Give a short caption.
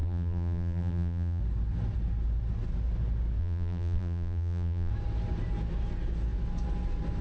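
Fast passenger ferry's engines running under way, heard inside the cabin as a loud, steady low drone with a faint steady tone above it.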